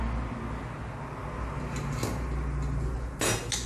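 Two quick metallic clinks about three and a half seconds in as a perforated sheet-metal case lid is set down against the case, over a low steady hum.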